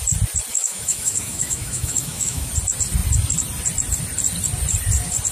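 Insects chirping in short, high-pitched pulses, several a second, over a low, uneven rumble.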